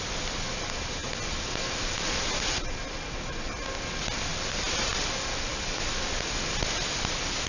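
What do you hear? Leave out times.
Steady static hiss on the audio channel of an analog FPV video link, recorded by EV800D goggles, with many sharp clicks scattered through it and a faint steady hum underneath.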